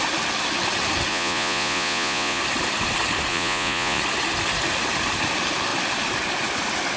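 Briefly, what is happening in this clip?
Mountain stream rushing over granite bedrock in small cascades, a steady unbroken rush of water.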